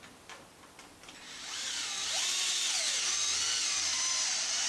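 Cordless electric screwdriver with a 2.5 mm hex bit driving a long screw through the tie rod into an RC truck's plastic steering knuckle until it is good and tight. A few light clicks come first, then about a second and a half in the motor starts a whine whose pitch wavers and dips as the screw runs in and takes load.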